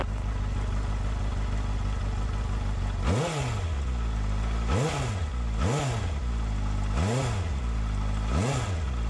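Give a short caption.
Benda LFC700's four-cylinder engine idling.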